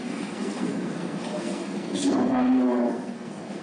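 A man's voice through a hall microphone, drawing out one long low syllable about two seconds in, over a steady background hum of the room.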